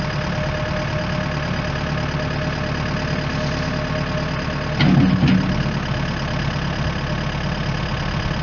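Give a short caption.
Case four-cylinder diesel engine of a skid steer idling steadily.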